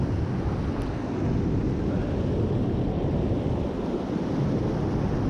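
Whitewater of the Potomac River rapids rushing steadily and loudly over the rocks.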